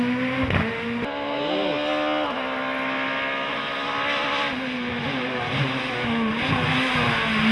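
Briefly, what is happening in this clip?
Rally cars at full throttle: a Peugeot 207 S2000's engine climbs in pitch through the gears with brief drops at each shift.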